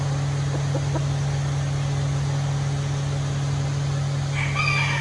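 Brahma chickens clucking softly, then one louder call about a second long near the end, dipping in pitch as it stops, over a steady low hum.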